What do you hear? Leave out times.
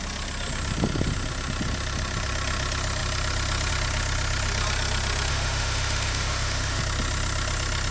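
Ditch Witch MX502 mini excavator's diesel engine idling steadily.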